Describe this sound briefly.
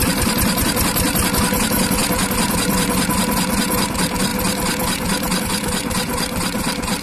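Single-cylinder Kirloskar diesel engine running slow on a cut fuel lever, its beats fading a little.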